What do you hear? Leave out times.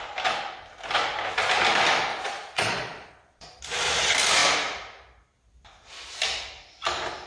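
Workshop handling noise while a motorcycle licence plate bracket is fitted: irregular clatter, knocks and scrapes of metal parts and hand tools.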